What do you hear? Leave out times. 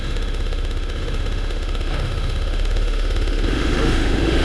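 Honda XR400R dirt bike's four-stroke single-cylinder engine running and revving on a trail ride, heard from on the bike.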